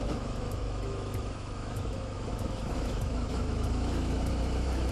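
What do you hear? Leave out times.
Motorcycle engine running on the move.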